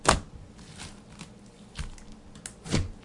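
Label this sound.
slime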